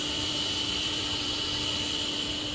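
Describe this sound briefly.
Tikom L9000 robot vacuum running on carpet at high suction, its carpet boost engaged: a steady fan whine with a high tone over a lower hum, growing somewhat louder a few times.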